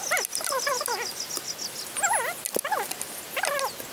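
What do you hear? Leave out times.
Repeated short animal whines that bend up and down in pitch, mixed with sharp knocks of a metal digging bar striking the soil.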